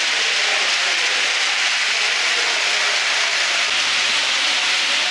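A steady, even hiss with no distinct events: the background noise around a running HO-scale model railway layout.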